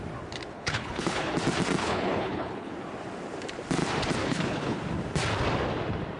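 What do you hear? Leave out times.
Aerial firework shells of an Arigò Fireworks display bursting in quick succession.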